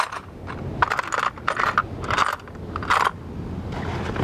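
Small metal hardware clinking and jingling in several short bursts as a licence plate mount is fitted to a car's rear bumper.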